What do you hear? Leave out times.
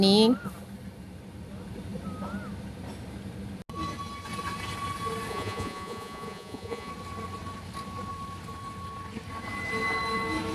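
A diesel locomotive hauling a rake of passenger carriages slowly through the station. There is a steady rumble.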